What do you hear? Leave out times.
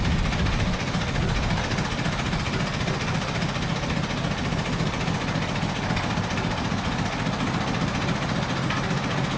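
Railway locomotive running with a low, steady rumble as it moves slowly away.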